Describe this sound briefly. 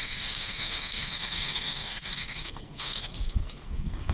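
Aerosol spray paint can hissing as a graffiti tag is painted on a wall: several short bursts.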